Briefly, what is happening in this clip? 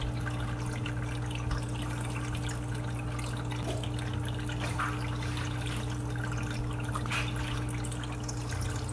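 Aquarium running: a steady low hum with water trickling and dripping.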